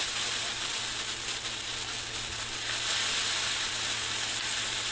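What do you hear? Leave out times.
Ground fountain firework spraying sparks with a steady hissing, sizzling rush.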